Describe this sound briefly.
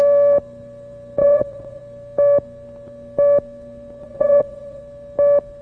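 Videotape countdown leader tones: one long steady beep.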